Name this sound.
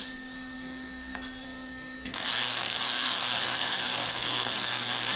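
welder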